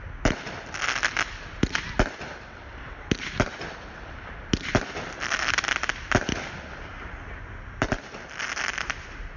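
Aerial fireworks bursting: about ten sharp bangs at uneven intervals, with stretches of crackle about 1, 5 and 8 seconds in.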